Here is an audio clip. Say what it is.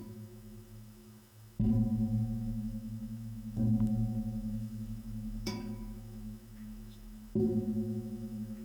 Sound effects > Human sounds and actions
Impact sound of a metal pipe, resonant metallic tone.
clang, foley, hit, industrial, metal, pipe, resonance, strike